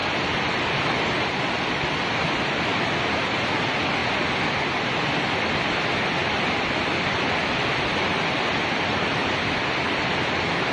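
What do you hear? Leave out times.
Steady rainfall.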